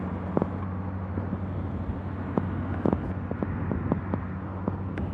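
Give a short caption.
A distant engine running with a steady low drone, with scattered sharp clicks over it.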